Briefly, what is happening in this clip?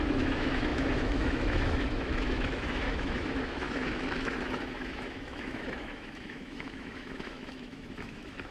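Mountain bike tyres rolling over a gravel dirt track, with wind buffeting the handlebar-level camera microphone.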